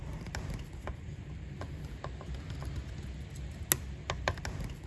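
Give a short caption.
Scattered small metallic clicks and taps of a toothed band clamp being handled and worked with CV boot clamp pliers on a rubber throttle body boot, a few sharper clicks standing out, over a steady low hum.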